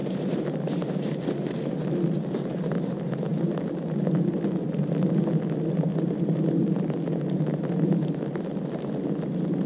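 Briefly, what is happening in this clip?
Wind buffeting the microphone: a steady low rushing noise that swells and eases a little.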